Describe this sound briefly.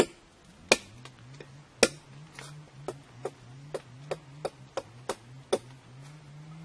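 Sharp taps of a knife chopping at a small piece of wood or bamboo on a tree branch, about fifteen strokes.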